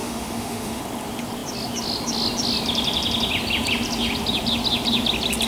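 A bumblebee buzzing with a steady low hum, while a small songbird sings a run of high chirps that starts about one and a half seconds in and turns into a quick trill.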